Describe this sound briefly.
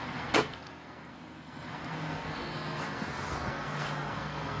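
Filtered water trickling from the plastic spigot of a homemade two-bucket gravity water filter into a mug.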